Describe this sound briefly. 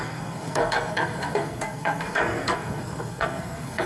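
Socket ratchet clicking in short, irregular strokes as small nuts are tightened.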